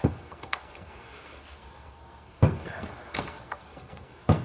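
About four sharp cracks and knocks as nuts torqued to 100 foot-pounds are broken loose by hand with a Makita XRW01 cordless ratchet. A short hiss comes near the end.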